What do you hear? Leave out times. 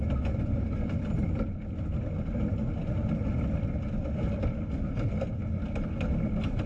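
A small train running along the track: a steady low rumble of engine and wheels with frequent short clicks and rattles.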